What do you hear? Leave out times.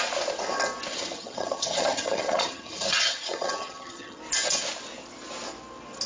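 Kitchen clatter: dishes and metal utensils being handled, about a dozen sharp clinks and knocks at irregular intervals, several with a brief metallic ring.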